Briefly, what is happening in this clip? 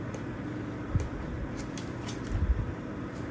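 Handling noises from a small plastic battery desk fan being handled and positioned.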